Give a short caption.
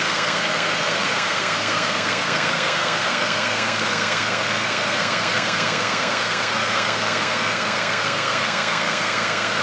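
Shallow river running over riffles, a steady unbroken rush of water. A faint low hum lies underneath.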